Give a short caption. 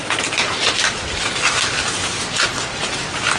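Self-adhesive window flashing tape being handled and pressed down across the top of a window.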